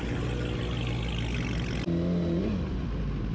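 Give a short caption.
Sport motorcycle engines revving up and down while riding, in several stretches cut together so that the sound changes abruptly a few times.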